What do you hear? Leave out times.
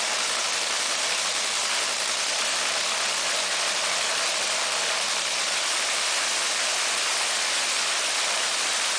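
Top Fuel dragster's supercharged Hemi V8 running on nitromethane, idling loud and steady during a pit warm-up.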